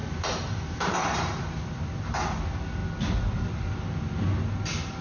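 Metal cookware clanking at a wok station: about five sharp, irregularly spaced knocks with a brief metallic ring, over the steady low rumble of the kitchen's burners and extractor hood.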